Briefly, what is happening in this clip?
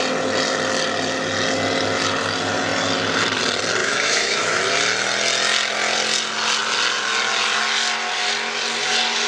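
Racing boat engines running hard, a loud steady drone whose pitch wavers.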